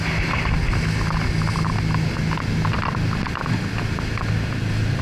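Motorboat running at speed: a steady low engine hum under irregular sharp taps and patter as the hull slaps through the chop and spray hits the boat.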